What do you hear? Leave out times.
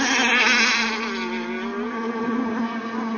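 The small engines of several radio-controlled racing boats running at high revs, their pitches overlapping and wavering as the boats go through the turns.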